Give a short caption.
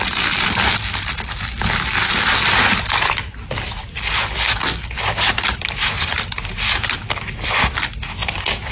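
Clear plastic packaging crinkling and rustling as hands unwrap and handle a clear plastic ring binder and a stack of frosted plastic zipper pouches.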